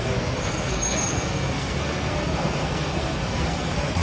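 Steady low rumble of road vehicles at an airport curb, with engines running and traffic passing. Near the end it cuts suddenly to louder, closer voices.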